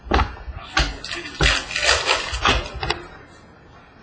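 Trading cards and pack wrappers being handled close to the microphone: a run of rustling and sliding with several sharp clicks, densest and loudest about two to three seconds in.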